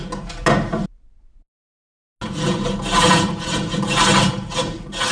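Bowl gouge shaving a wooden bowl turning on a pedal-driven wood-turning lathe: rasping cutting strokes about twice a second. The sound cuts out for about a second near the start.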